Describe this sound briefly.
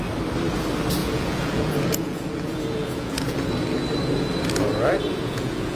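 Indistinct voices over steady traffic noise.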